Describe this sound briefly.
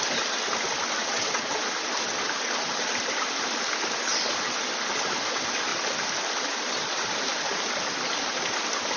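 Steady, even rushing noise like running water, with no change in level.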